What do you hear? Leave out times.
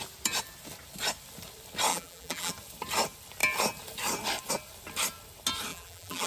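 Flat spatula scraping and stirring a frying masala around a metal kadai.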